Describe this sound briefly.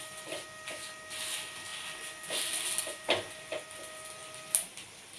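Metal spatula scraping and tapping on a griddle as a naan is pressed and turned.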